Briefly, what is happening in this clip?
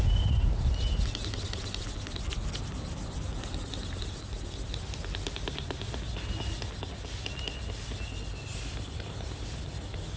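Sandpaper rubbing and scratching by hand on a rosewood axe handle, in uneven strokes with scattered light clicks of handling.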